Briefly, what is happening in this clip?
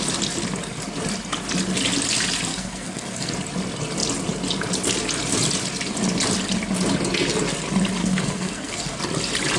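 Kitchen tap running into a stainless steel sink while a soapy dishcloth is rinsed under the stream.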